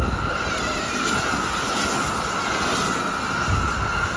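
Kintetsu Urban Liner Next (21020 series) electric limited-express train passing close by without stopping: a sudden loud rush as the front goes by, then steady running noise with a high whine that fades near the end.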